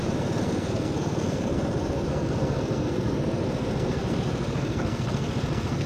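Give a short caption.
Sodi rental kart engine running hard during a race, loud and continuous, its pitch rising and falling as it speeds up and slows.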